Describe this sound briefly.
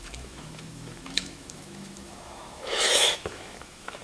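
Close-miked chewing and wet mouth sounds of someone eating curry and rice by hand: soft smacks and small clicks throughout.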